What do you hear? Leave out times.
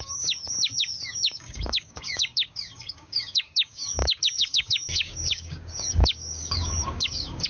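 Ciblek (bar-winged prinia) singing a fast, nearly continuous chatter of high, downward-slurred chirps, with a few soft knocks in between.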